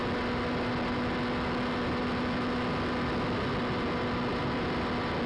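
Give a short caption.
Motorcycle engine running steadily at motorway cruising speed, a constant hum under loud wind rush.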